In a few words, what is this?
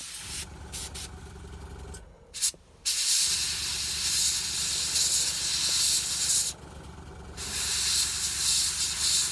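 airbrush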